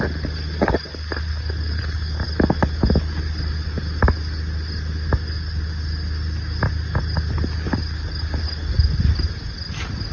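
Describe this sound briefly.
Crickets chirping steadily.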